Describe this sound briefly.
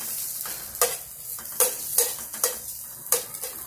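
Steel spoon stirring chopped okra frying in oil in a frying pan.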